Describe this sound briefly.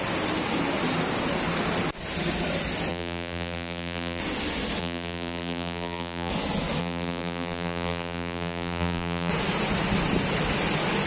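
Waterfall.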